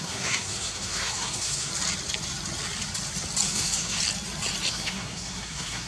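Background noise: a steady low rumble with scattered short, faint high-pitched ticks and chirps.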